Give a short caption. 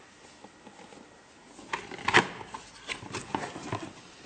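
Unpacking by hand: cardboard box and plastic wrapping rustling and crinkling, with scattered knocks and thumps as parts are handled and set down.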